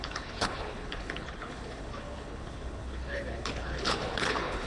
Five or six kids skateboarding.